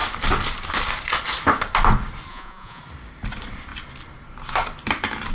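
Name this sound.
plastic wrapper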